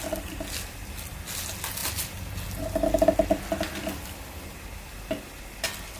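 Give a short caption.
Cling film being twisted and rubbed against cardstock over wet acrylic paint, giving faint crinkles and a few short runs of small squeaks, with a couple of light clicks.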